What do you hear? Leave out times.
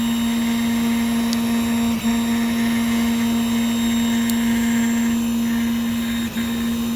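Tevo Tornado 3D printer running as its print head lays filament across a long bridge: a steady whine.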